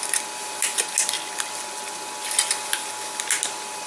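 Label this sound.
plastic case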